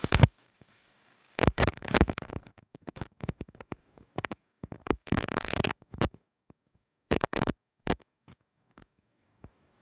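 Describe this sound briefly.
Scratchy noise on a phone's microphone.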